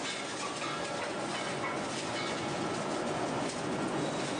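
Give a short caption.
FK-610BL semi-automatic finger joint machine running, a steady mechanical din and clatter as wooden blocks are fed along its conveyor.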